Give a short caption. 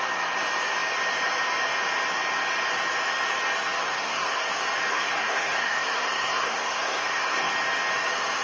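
Heat gun blowing hot air steadily: an even rush of air with a faint constant whine from its fan motor, drying a freshly applied coat of colour resin on a leather steering wheel.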